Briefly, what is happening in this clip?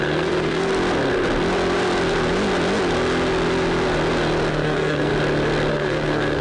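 Dirt bike engine running steadily under way.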